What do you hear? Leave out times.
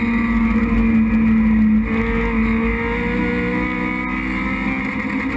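Racing Citroën Saxo's four-cylinder engine at high revs, heard from inside the cabin. The note holds fairly steady.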